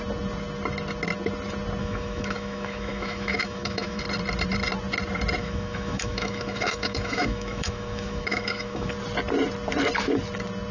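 Scattered light clicks and knocks of metal parts being handled and shifted on a workbench as a scanner's machined aluminium optical block and its mounting plate are worked at to come off, over a faint steady hum.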